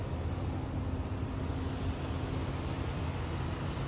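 Semi truck's diesel engine idling steadily, a low even rumble with a faint steady hum.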